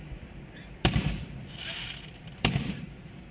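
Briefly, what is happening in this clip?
Aerial firework shells bursting in the sky.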